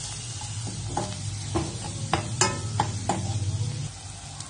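Chopped onion, green chillies and spices frying in oil in a stainless steel kadhai, with a steady sizzle, while a spatula stirs and scrapes them, striking the pan about seven times, some strikes ringing briefly.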